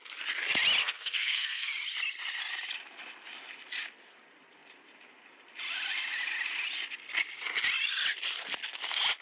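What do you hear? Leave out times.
Traxxas LCG Slash RC truck driven hard over dirt, its motor and drivetrain giving a high-pitched whine that rises and falls with the throttle, with scattered sharp knocks.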